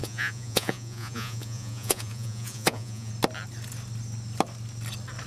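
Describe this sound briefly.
A large knife chops a baung (river catfish) into steaks on a round wooden chopping board. There are about six sharp, irregular chops through flesh and backbone, over a steady low hum.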